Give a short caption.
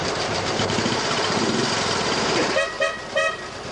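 Royal Enfield motorcycle engines running steadily.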